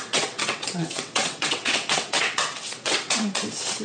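A deck of oracle cards being shuffled by hand: a rapid, even run of crisp card slaps and clicks, about seven a second.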